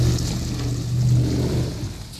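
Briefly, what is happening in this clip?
Nissan SUV towing a box trailer drives slowly past on wet brick paving: the engine running under the hiss of tyres on the wet surface.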